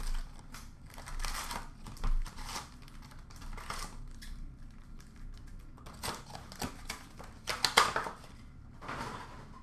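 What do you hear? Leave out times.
Sealed hockey card boxes and packs being torn open and handled: wrappers tearing and crinkling in short, irregular rustling bursts.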